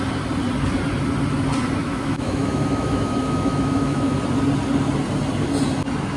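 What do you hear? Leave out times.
A steady low mechanical hum with a faint high whine that comes and goes.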